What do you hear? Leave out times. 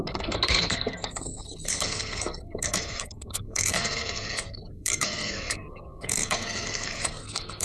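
Rotary telephone dial being turned and let whirr back, digit after digit.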